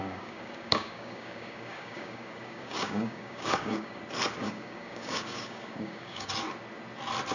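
Knife slicing an onion on a cutting board: a sharp knock about a second in, then short cutting strokes at roughly two a second through the second half.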